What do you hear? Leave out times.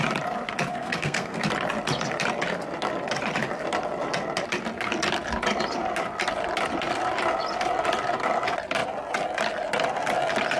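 Several plastic balls rolling down plastic rain-gutter chutes and TrixTrack curved tracks. The rolling is a continuous rumble, full of rapid clicks and clatters as the balls knock against each other and the track. It starts suddenly as the balls are let go.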